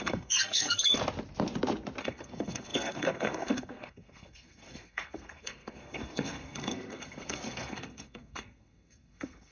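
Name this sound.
lovebird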